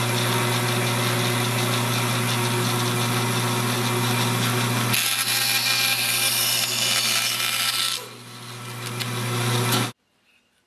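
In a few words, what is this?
power tool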